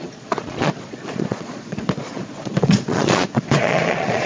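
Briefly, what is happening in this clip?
Food-coloured water being poured from a plastic jug into a PVC AC condensate drain line.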